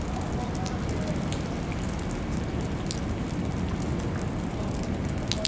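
Light rain: a steady hiss with scattered sharp ticks of drops, a quick cluster of them near the end.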